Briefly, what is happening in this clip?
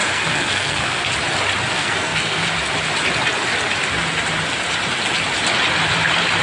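Steady rain pouring down, splashing into puddled ground and pattering on leaves.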